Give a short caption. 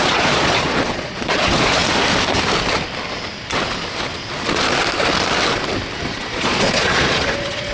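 Leafy garden plants rustling in repeated bursts as vegetables are picked by hand. There are a few sharp clicks scattered through, scissors snipping stems.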